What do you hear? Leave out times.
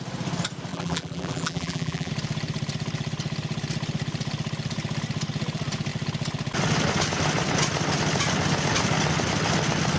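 Vintage Japanese stationary farm engines (hatsudōki) of the late 1930s to early 1940s running steadily, with a regular beat, the sound changing abruptly a few times.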